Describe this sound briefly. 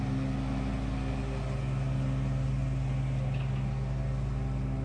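Small boat's outboard motor running.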